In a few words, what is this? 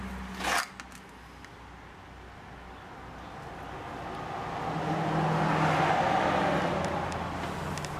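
traffic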